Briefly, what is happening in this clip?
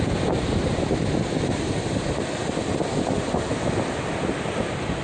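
Wind buffeting the microphone in irregular gusts over the steady wash of ocean surf.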